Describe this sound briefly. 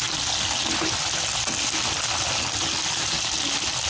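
Cubed kohlrabi dropped into hot oil in a nonstick pan, sizzling loudly and steadily.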